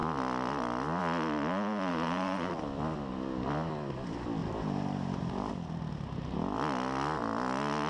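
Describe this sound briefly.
Dirt bike engine revving up and down over and over as the rider accelerates and shifts around a motocross track, heard from a helmet-mounted camera.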